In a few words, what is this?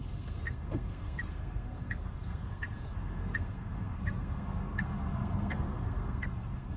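turn signal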